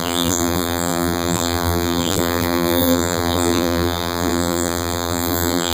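Domestic pigeons cooing faintly, in short low phrases repeated at irregular intervals over a steady background hiss, with a small click about two seconds in.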